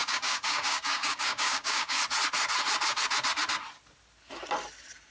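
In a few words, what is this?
cloth rubbing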